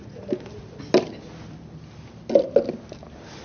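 Mostly quiet room with a few faint, scattered clicks and small handling noises, and one sharper click about halfway through.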